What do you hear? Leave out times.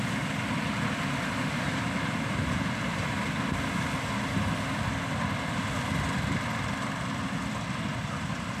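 Combine harvester at work cutting rapeseed, its engine and threshing machinery running as a steady drone with faint steady whines on top.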